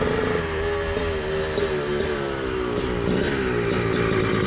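Honda CR250R's single-cylinder two-stroke engine running as the motocross bike is ridden, its pitch sagging and picking up again with the throttle, with an uneven crackle in the second half.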